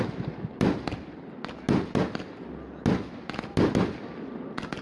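Aerial fireworks bursting in quick succession: sharp bangs come irregularly, about one to two a second, and each trails off in a short echo.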